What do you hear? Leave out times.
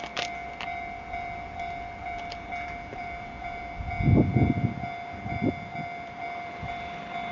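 A JR Freight EF200 electric locomotive hauling a container freight train approaches from a distance.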